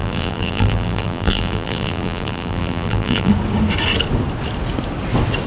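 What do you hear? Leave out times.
Irregular light clicks, taps and cloth rustling from hands handling a 10-ounce silver bar and slipping it into a cotton drawstring pouch.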